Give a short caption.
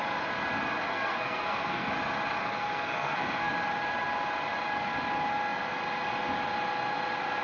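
Guangzhou C6240A geared-head lathe running with its chuck spinning.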